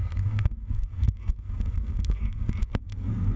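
Fishing boat under way through rough sea: a steady low rumble, with sharp ticks scattered through it, some of them hard.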